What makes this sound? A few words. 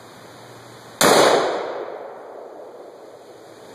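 gunshot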